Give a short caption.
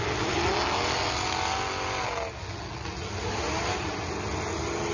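Engines of several full-size demolition derby cars revving up and falling back, overlapping one another, their pitch rising and falling throughout.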